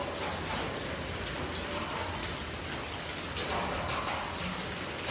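Heavy rain mixed with hail pelting down: a steady hiss of rain with frequent sharp taps of hailstones striking the ground.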